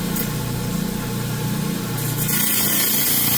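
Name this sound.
lapidary saw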